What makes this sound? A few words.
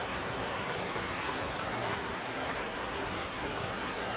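creek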